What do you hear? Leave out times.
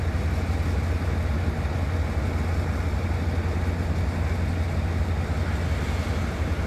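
Diesel-electric locomotive No. 4007, an Alsthom of the State Railway of Thailand, idling with a steady deep drone.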